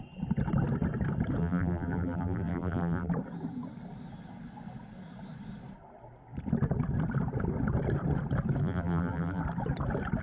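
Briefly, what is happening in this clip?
Scuba diver breathing through a regulator underwater.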